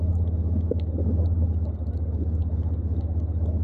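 Vehicle engine running steadily, a low pulsing hum, with one sharp knock just after the start.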